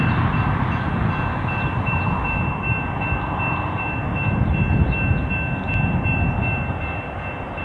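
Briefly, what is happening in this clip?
Distant approaching train, hauled by steam locomotive R711 and diesel-electric T395.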